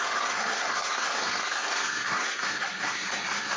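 Steady hum and hiss of background noise coming through a participant's unmuted microphone on a video call, its lowest part flickering in and out as the call's noise gating cuts it.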